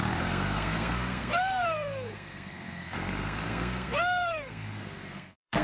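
John Deere tractor diesel engine running, with a home-made whistle fitted to its turbo sounding twice, about two and a half seconds apart. Each whistle rises and then falls in pitch over under a second, louder than the engine. The sound breaks off briefly near the end.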